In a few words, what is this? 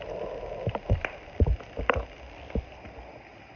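frying bacon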